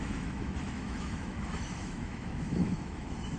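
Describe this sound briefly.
Freight train wagons rolling past close by at speed, a loud steady rolling noise of wheels on rails.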